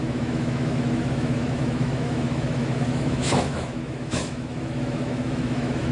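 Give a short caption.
Steady low mechanical hum from a room appliance.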